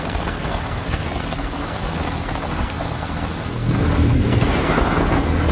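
Fishing boat's inboard diesel engine, an Isuzu 6BG1 inline-six, running hard under race load, with a steady low drone and rushing air and water noise over it. The sound grows louder about three and a half seconds in.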